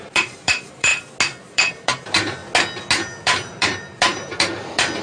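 Blacksmith's hammer striking iron at a steady pace, about three blows a second, each blow ringing briefly.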